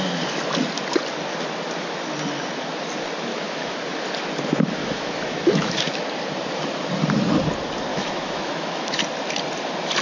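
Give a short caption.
River water running and gurgling right at the microphone, with several short sharp splashes and knocks as a hand moves in the water.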